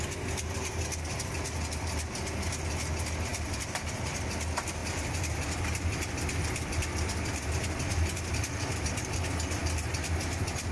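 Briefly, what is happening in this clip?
French fries production line machinery running: a steady low motor hum with a continuous rattling haze from the stainless mesh-belt conveyors carrying cut potato strips.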